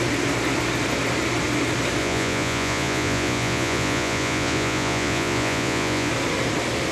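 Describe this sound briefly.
Steady hum and whir of the grow room's ventilation running, an even noise with a faint constant low drone.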